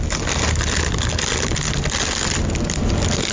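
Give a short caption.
Metallised plastic biscuit bag crinkling and rustling loudly as hands pull and twist its sealed top to tear it open, in spells with short pauses; the seal is hard to open.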